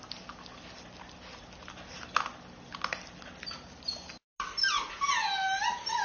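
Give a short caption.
Golden retriever puppy whimpering.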